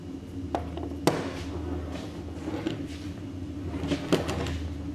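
A few sharp knocks of a metal pistol handled on a wooden tabletop, the loudest about a second in, over a low steady hum.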